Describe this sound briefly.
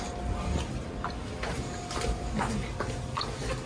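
Footsteps going down a flight of stairs.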